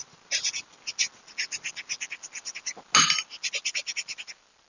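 A brush scrubbing a metal engine part in quick back-and-forth strokes, about five a second, with a louder metallic clink about three seconds in.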